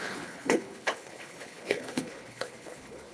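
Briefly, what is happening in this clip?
Model railway locomotive and coaches running on the track: a steady whirring of the small electric motor and rattle of wheels on rail.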